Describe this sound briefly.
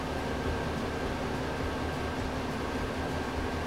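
Steady mechanical hum and whir of a running fan, with a faint constant high whine.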